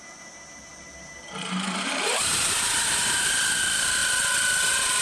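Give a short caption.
Wood lathe spindle running quietly.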